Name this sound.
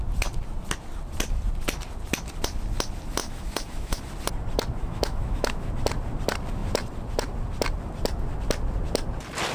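hammer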